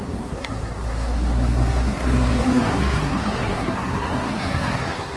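LTZ-60AB tractor's diesel engine running steadily, growing louder to a peak about halfway through and then easing off.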